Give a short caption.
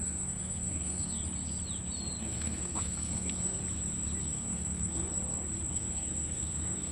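Insects trilling in one steady high-pitched tone, with a few faint chirps above it.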